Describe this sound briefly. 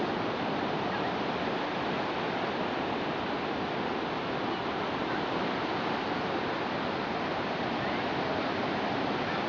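Ocean surf breaking and washing over a shallow sandy beach: a steady, fairly loud rushing hiss with no distinct events.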